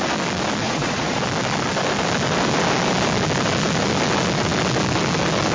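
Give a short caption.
Soyuz rocket's kerosene and liquid-oxygen engines, its four strap-on boosters and core stage at full thrust just after liftoff.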